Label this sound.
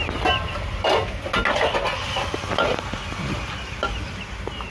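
wok spatula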